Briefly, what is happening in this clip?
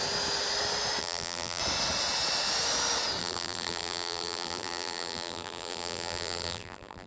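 Electric ducted fan of a 3D-printed RC Yak-15 jet model whining under throttle as it taxis on the ground.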